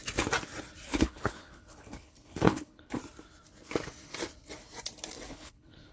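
Cardboard knife boxes being handled: a box flap folded shut and the box set down among other boxes and packing peanuts. The result is an irregular run of short taps, scrapes and rustles of cardboard.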